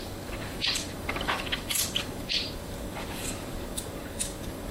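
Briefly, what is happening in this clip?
Small LEGO pieces being handled and pressed together by hand: faint, sharp plastic clicks, about a dozen, scattered irregularly.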